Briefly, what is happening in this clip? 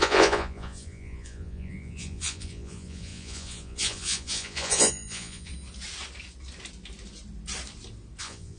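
Metal hand tools being handled and rummaged through: scattered clicks, knocks and rattles.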